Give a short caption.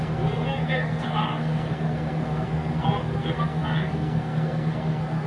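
A steady low hum, with short bursts of voices calling out now and then over it.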